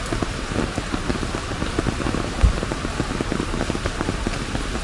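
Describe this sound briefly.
Steady rain pattering on an umbrella held overhead, a dense even patter of drops. One brief low thump comes late on.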